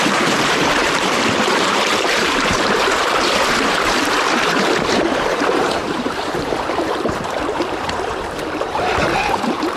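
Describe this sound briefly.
River water rushing steadily.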